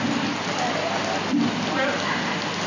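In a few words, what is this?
voices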